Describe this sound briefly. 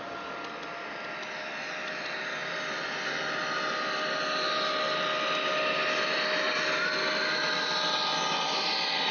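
Large-scale garden railway model electric locomotive running close by.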